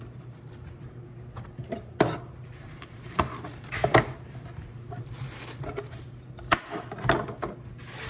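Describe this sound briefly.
Kitchen knife cutting broccoli florets on a plastic cutting board, with irregular sharp knocks of the blade and stalks on the board.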